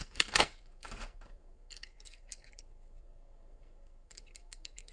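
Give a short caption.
Hands tearing the cardboard backing off a clear plastic blister pack: crackling tears and crinkling plastic in two long bursts.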